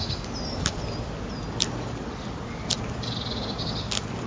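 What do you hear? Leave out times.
White domestic goose grazing.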